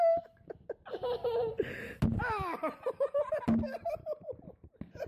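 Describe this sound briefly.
Children laughing hard and giggling in quick, repeated high-pitched bursts.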